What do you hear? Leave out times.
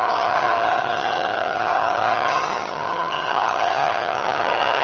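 Basketball dribbled on a hardwood court in a large, echoing gym, with voices calling out over it.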